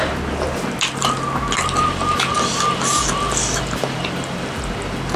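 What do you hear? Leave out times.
Close-miked chewing of soft spicy meatballs and rice.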